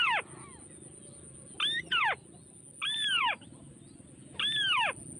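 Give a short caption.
White-browed crake calls used as a lure.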